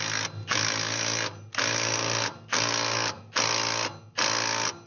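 Impact wrench run in about six short bursts, each under a second, driving a 3/4-inch (19 mm) nut down on a rotary mower's slip clutch.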